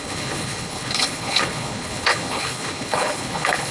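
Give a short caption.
A handful of faint, scattered clicks and taps as blown fuses with a resistor tacked across each are pushed by hand into the amplifier board's fuse clips.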